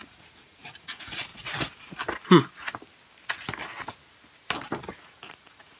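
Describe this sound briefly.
Irregular rustles, taps and clicks of things being handled.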